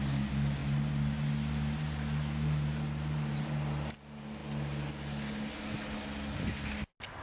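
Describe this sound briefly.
Engine running steadily, a low hum over a wash of noise.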